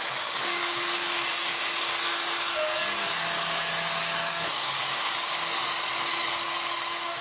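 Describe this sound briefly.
CNC router spindle running a 90-degree half-inch V-bit at 25,000 RPM and V-carving high-density sign foam: a steady high whine over a hiss of cutting.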